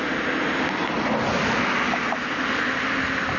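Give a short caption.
Intermodal gantry crane's machinery running with a steady hum while it lowers a container onto a railcar, with scattered small clanks over general rail-yard noise.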